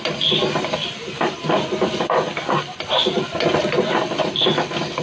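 A wooden spatula stirring sliced onions in a nonstick pan, giving irregular scrapes and knocks against the pan as the onions sauté, with the loudest knock a little after the middle.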